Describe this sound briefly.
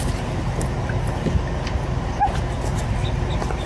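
Domestic white turkeys giving a few soft, short chirping calls.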